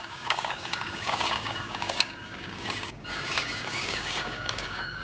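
WPL C24 RC crawler's small electric motor and gearbox whining as it crawls over smooth pebbles, with sharp clicks and knocks from the stones under the tyres. The whine holds a steady pitch through the second half.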